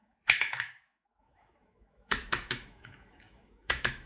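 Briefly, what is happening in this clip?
A HEMA handheld embossing label maker being worked by hand.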